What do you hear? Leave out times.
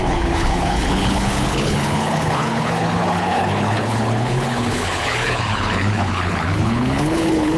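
Off-road 4x4 trucks' engines revving hard under load as they churn through deep mud, the pitch rising and falling again and again.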